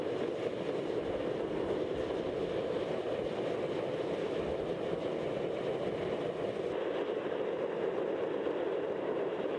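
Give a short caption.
Home-made waste-oil burner firing into a dirt-lined drum furnace: a loud, steady rushing of flame and air. It has just been lit with starting fluid and is still coming up to heat.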